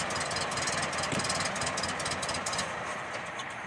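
The 1919 Templar roadster's engine being turned over without catching: a steady rapid mechanical chatter that fades out near the end, with one sharp click about one and a half seconds in. The car has been sitting and is slow to fire.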